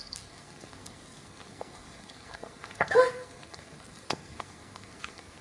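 Red dapple miniature dachshund licking and pulling at a raw lamb shank held in a hand, giving faint wet clicks of tongue and mouth on meat. A little past halfway comes one short, louder pitched sound.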